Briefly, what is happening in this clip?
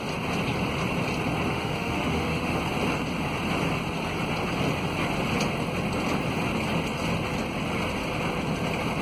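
Steady rushing noise of a vehicle driving along a road, heard from inside through an open window: engine, tyre and wind noise with no sharp events.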